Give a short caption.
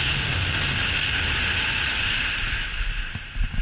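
Steady wind rushing over a helmet camera's microphone as a skydiver glides down under an open parachute.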